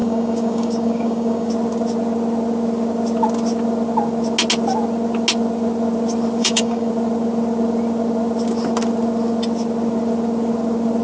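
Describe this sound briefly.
A steady hum made of a few even, pitched tones, with scattered faint clicks and taps from makeup compacts and brushes being handled.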